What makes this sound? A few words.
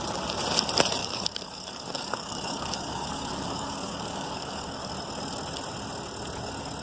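model train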